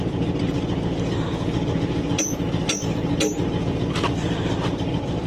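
Crane truck's engine running steadily, with three sharp clicks about half a second apart around the middle.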